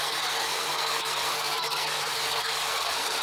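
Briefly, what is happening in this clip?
Corded jigsaw with a scroll blade cutting through half-inch MDF: the motor whine rises sharply as it starts, runs at a steady speed with the rasp of the blade.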